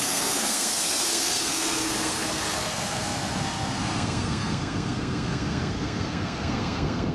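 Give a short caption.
Jet airliner's engines passing low overhead.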